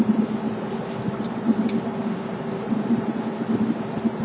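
Several faint computer mouse clicks, spread irregularly, over a low steady electrical hum.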